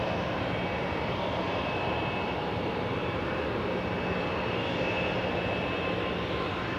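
Twin jet engines of a Sukhoi Su-35 fighter running at low power as it taxis: a steady roar with a whine held at a few even pitches.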